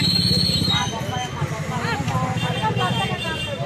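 A vehicle engine running close by with a low, rapidly pulsing thrum that fades away after about a second, under the voices of a crowd talking.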